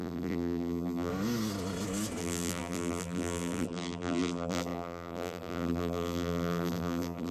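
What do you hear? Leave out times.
Dirt bike engine revving up and down as it rides, its pitch rising and falling again and again, with scattered knocks and clatter.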